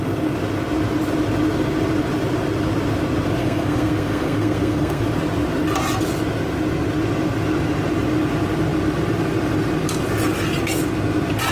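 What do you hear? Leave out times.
Noodles and sauce sizzling steadily on a hot sizzling plate as sauce is ladled over, with a steady low hum underneath.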